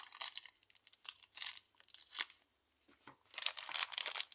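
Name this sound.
plastic bag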